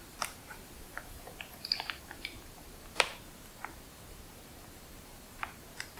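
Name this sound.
piping bag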